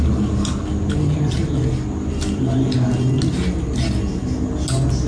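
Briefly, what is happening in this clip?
Close-up eating sounds: wet chewing and lip-smacking clicks.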